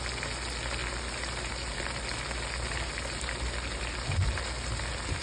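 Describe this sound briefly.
Seafood and sauce frying in a wok: a steady sizzle flecked with small crackles and pops.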